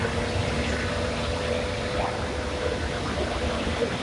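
Steady roaring hiss of thermal power plant boiler and burner machinery, with a faint steady hum running through it.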